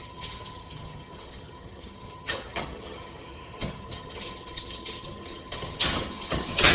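Kitchen wall oven in use: scattered knocks and clatters as a baking sheet of cookie dough is slid onto the oven rack, with the two loudest knocks near the end as the oven door is handled and shut. A faint steady high tone sounds underneath.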